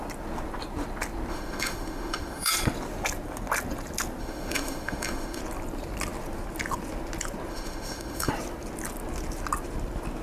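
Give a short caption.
Close-up chewing of a mouthful of fried rice.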